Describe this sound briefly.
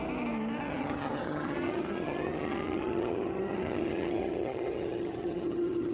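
Racing motorcycle engine running continuously at speed, its pitch swelling and sagging.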